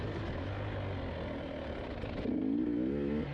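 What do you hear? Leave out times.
GasGas EC 300 two-stroke enduro motorcycle engine under way on a trail.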